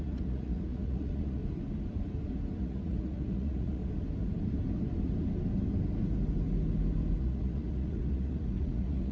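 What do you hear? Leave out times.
Steady low rumble inside the cabin of a Boeing 737-700, its CFM56-7 engines running at low power before the takeoff roll, with a faint steady hum coming and going.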